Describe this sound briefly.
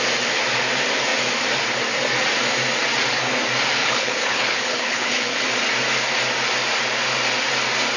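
Pressure washer running steadily, its high-pressure water jet hissing against the enclosure's metal walls and wire mesh, over a steady low motor hum.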